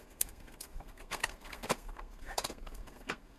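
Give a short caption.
Toy blaster being unboxed by hand: scattered sharp clicks and snaps of cutters clipping ties and parts being pulled from a cardboard-and-plastic retail box.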